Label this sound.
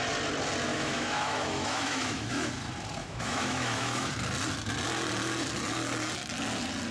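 buggy engine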